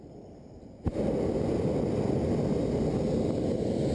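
Hot-air balloon's propane burner firing: a sharp click as it lights about a second in, then a loud, steady roar.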